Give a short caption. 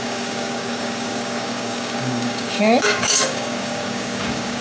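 Metal utensils knocking and scraping against a cast iron skillet at irregular intervals while frozen chopped spinach and butter are stirred, over a steady sizzle from the pan.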